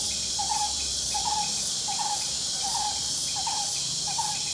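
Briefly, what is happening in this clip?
Steady high-pitched drone of insects in the trees.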